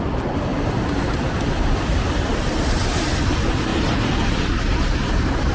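Wet city street ambience in light rain: a steady hiss over a low rumble, swelling briefly about two and a half seconds in.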